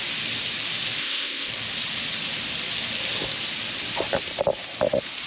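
Redfish fillets sizzling steadily as they blacken in butter in a hot pan, with a few brief higher-pitched sounds about four and a half seconds in.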